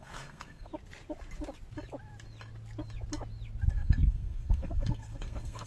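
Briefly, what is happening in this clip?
Domestic chickens clucking in short, repeated calls, with the light clinks of forks on plates.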